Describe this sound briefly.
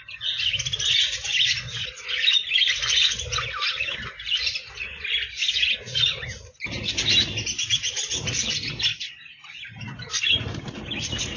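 Budgerigars chirping and chattering nonstop, a dense overlapping twitter, with occasional low bumps and rustles.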